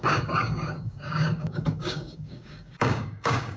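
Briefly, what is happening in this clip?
Sharp hammer taps on steel shaft parts, seating a collar and bearings onto a shaft.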